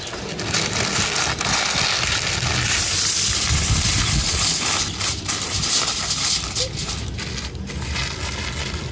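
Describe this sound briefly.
Aluminium foil crinkling and rustling as it is folded and pressed around a leg of lamb, in irregular bursts.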